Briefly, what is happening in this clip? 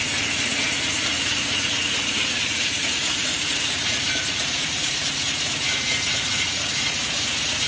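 Plastic bottle-cap slitting and folding machine running steadily: a continuous high hiss and whir from the rotary turret as it slits and folds the caps' tamper rings.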